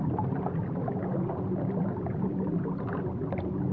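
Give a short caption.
Steady low underwater rumble with bubbling and gurgling water.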